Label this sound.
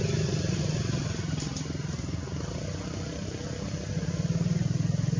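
motorcycle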